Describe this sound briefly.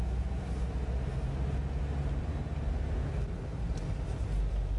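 A motor vehicle driving along a paved road: a steady low rumble of engine and road noise.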